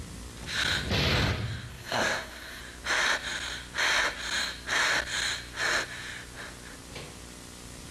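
A restroom door slams shut about a second in, the loudest sound. A woman then pants heavily, about one loud breath a second, and the breaths grow fainter near the end.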